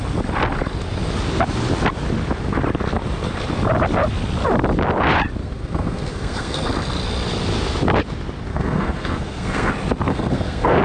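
Paramotor in flight: wind buffeting the microphone in repeated gusts over a steady low drone of the engine and propeller.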